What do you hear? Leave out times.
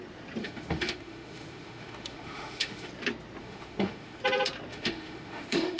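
Ratcheting torque wrench tightening the U-bolt nuts on a trailer's leaf-spring axle mount toward 70 foot-pounds: irregular metallic clicks and clanks in bursts, with a few short squeaks as the nuts draw tight.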